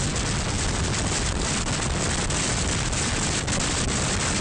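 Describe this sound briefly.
Steady, loud wind noise buffeting the microphone of a camera on a BMW R1200GS Adventure motorcycle cruising at dual-carriageway speed, with no clear engine note standing out above it.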